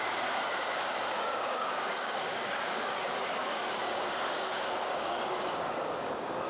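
Metra bi-level stainless-steel commuter cars rolling past close by: a steady, loud rush of steel wheels on rail.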